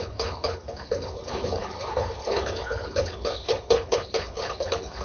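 Wire whisk beating gram-flour batter in a glass bowl: a quick, rhythmic clicking of the wires against the glass with wet squelches, about three to four strokes a second.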